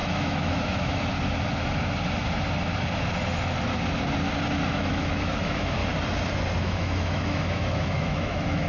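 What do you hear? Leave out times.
JCB 215LC crawler excavator's diesel engine running steadily while the boom, arm and bucket are worked by its hydraulics.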